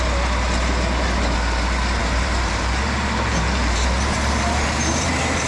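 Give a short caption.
Caterpillar D7G crawler dozer's six-cylinder diesel engine running hard under load as the blade pushes rock, its pitch rising and falling as the load changes.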